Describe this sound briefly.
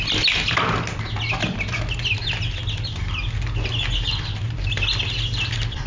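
Many birds chirping continuously, with chickens clucking among them, over a steady low hum. A few brief sharp sounds cut through.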